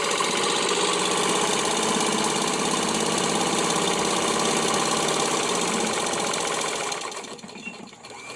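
Singer 15-75 sewing machine, belt-driven by its externally mounted motor, stitching through cotton at full throttle: a fast, steady mechanical clatter. It winds down about seven seconds in, then starts up again just before the end.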